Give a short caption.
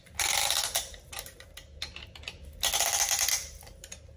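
Ratchet-type piston ring compressor being tightened around a piston with its key. There are three bursts of rapid ratchet clicking, the third the longest.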